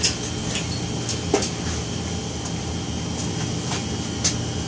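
Steady workshop room hum with a thin, faint high-pitched whine, broken by a few light clicks and taps.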